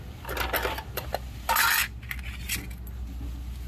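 A steel circular saw blade clattering as it is taken off a miter saw's arbor and set down on concrete. A short rattle comes about half a second in, then a few clicks, and the loudest metallic clatter just before two seconds.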